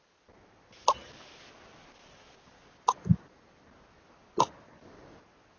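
Three sharp clicks, spaced about one and a half to two seconds apart, with a short low thud just after the second click, over faint room hiss.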